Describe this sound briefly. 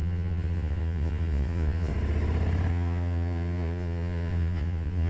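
Exhaust note of a Harley-Davidson Low Rider S's Milwaukee-Eight V-twin through a 2-into-1 stealth exhaust.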